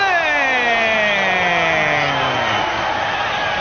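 A sports commentator's single long, drawn-out exclamation of dismay, sliding steadily down in pitch over about three seconds, over stadium crowd noise. It is a reaction to a shot that has just missed.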